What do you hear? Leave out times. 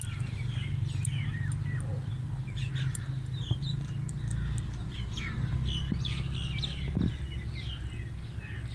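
Birds chirping here and there, with a steady low hum underneath.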